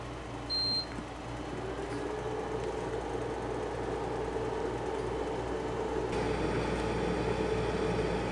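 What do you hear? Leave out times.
Automatic ramen cooker's button beeps.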